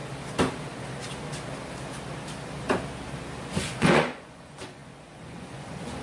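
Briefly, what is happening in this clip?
Wooden knocks and clunks from a plywood-and-2x4 collapsible workbench being handled.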